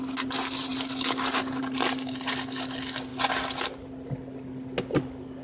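Aluminium foil wrapper crinkling and crackling as hands unfold it from a taco, in quick irregular rustles for about four seconds, then dropping to a few small clicks near the end.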